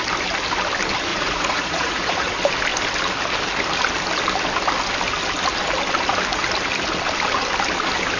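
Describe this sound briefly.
Shallow rocky stream: water running and trickling over stones, a steady rushing with many fine splashes.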